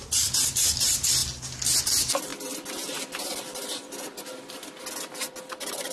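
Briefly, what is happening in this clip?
Aerosol can of zinc primer spraying in several short hissing bursts.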